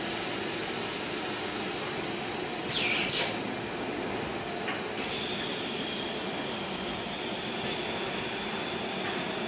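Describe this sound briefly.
Plastic bottle production machinery running.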